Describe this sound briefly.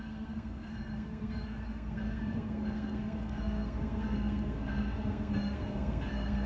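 Lead diesel locomotives of a CN freight train, numbers 2883 and 2973, approaching: a steady engine rumble that grows louder as they near.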